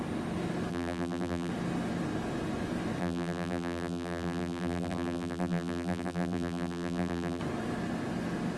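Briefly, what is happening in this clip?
Steady drone of the Boeing 747-100 Shuttle Carrier Aircraft's four turbofan engines in flight. It is an even rumble with a few steady tones in it.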